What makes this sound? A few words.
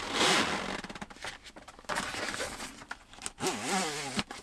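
plastic wrap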